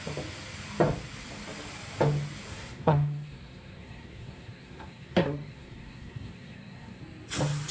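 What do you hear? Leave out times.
Pneumatic air cylinders on a truck-mounted forklift transport frame being worked by a hand valve: repeated sharp clicks and clunks as the valve switches and the cylinders stroke. Between them come bursts of compressed-air hiss as air is fed in and let out.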